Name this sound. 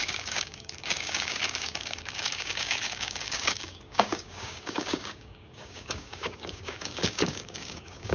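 plastic bag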